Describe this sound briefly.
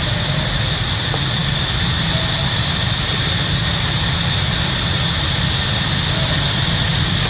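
Outdoor ambience of insects droning steadily on one high pitch over a low steady hum.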